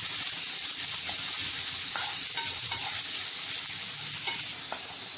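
Finely chopped onions sizzling in hot butter and oil in a non-stick frying pan, stirred with a spatula, with a few light clicks of the spatula against the pan.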